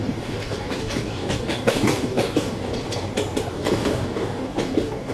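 Wheels of a freight train of LPG bogie tank wagons clattering over rail joints as the rake rolls past, an irregular string of sharp clicks that is thickest in the middle, over a steady low rumble.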